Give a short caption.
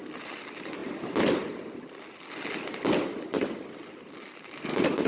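Fireworks display.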